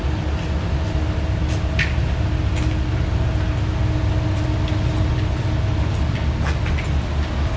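Steady low rumble of the departing car ferry New Koshiki's engines, with a faint even hum over it. A few brief high chirps sound now and then.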